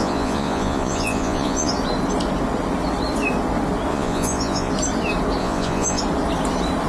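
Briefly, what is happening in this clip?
Small garden birds chirping and singing at intervals: many short, high calls over a steady low background rumble.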